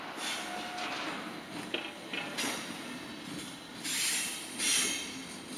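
Train rolling over the tracks with its wheels squealing in bursts. The two loudest, sharpest squeals come about four and five seconds in.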